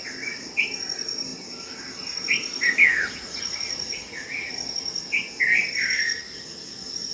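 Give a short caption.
A steady, high, pulsing cricket trill.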